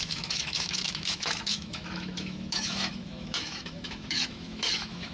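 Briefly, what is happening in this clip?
Metal spatula scraping and clanking against a wok during stir-frying, with the food sizzling.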